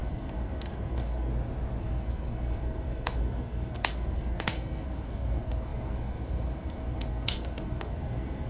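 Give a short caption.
A handful of scattered sharp plastic clicks and taps as a tablet's plastic housing and bezel are handled and pressed back into alignment, over a low steady background hum.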